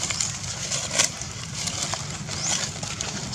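Open-air ambience: a steady low rumble, likely wind on the microphone, with scattered short clicks and a few brief high chirps. The loudest click comes just over a second in.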